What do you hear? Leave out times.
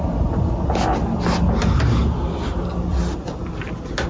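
Cat pawing at a microwave oven's door: scattered soft taps, scrapes and clicks of paws and claws on the door.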